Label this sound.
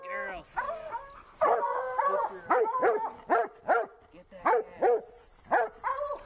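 dog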